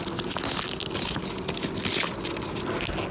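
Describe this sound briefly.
A small cardboard toy box, a plastic capsule and a folded paper leaflet being handled.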